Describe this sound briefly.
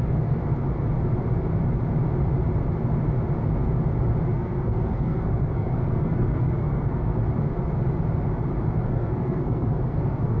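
A 2020 Honda Fit's 1.5-litre four-cylinder engine and road noise while driving at a steady pace.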